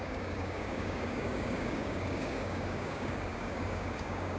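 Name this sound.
surf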